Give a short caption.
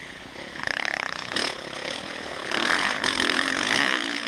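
Motocross dirt bike engine from the bike's own on-board camera, revving up and falling back again and again as it rides the track, with a few sharp knocks and rattles.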